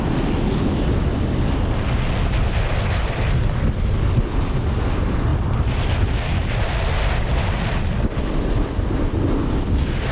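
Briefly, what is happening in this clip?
Wind buffeting the microphone in a steady low rumble.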